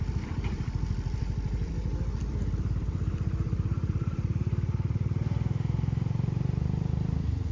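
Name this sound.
motorcycle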